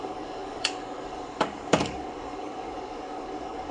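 Steady machine hum with a held tone from a 12 V 2000 W pure sine wave inverter and the induction cooktop it powers, running under a load of about 1,700 W (over 150 amps on the DC side). A few light clicks come in the first two seconds.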